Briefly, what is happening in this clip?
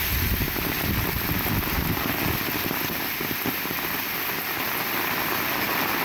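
Heavy rain falling steadily, a dense even hiss.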